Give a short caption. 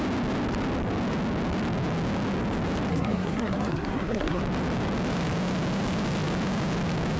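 A motor vehicle's engine running at speed, its hum wavering slowly up and down, under a loud, steady rushing of wind and road noise.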